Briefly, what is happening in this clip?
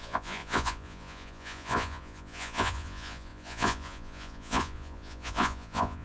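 A knife cutting through crisp Chinese cabbage onto a wooden cutting board: separate crunching cuts, each ending in a knock on the board.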